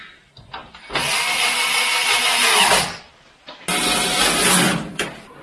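Top-loading washing machine running its wash, the drum's pulsator driven in two spells of about two seconds and a second and a half, each starting and stopping suddenly with a short pause between.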